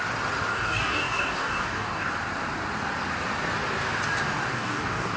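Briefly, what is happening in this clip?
Steady street traffic of motorbikes and cars.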